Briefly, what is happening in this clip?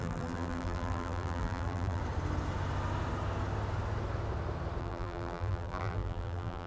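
Engines of vintage fire trucks running as the trucks drive past one after another in a slow line: a steady low engine drone.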